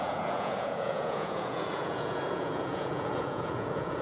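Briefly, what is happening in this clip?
Boeing 737 airliner's twin CFM56 turbofan engines at takeoff power as it lifts off and climbs away.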